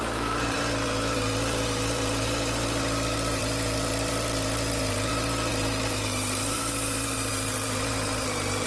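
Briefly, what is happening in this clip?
Honda CBR1000RA Fireblade's inline-four engine idling steadily just after its first start.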